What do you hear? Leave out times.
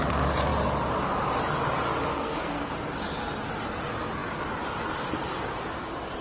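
Aerosol spray can hissing in long bursts with short breaks as black paint is sprayed onto a corrugated metal wall.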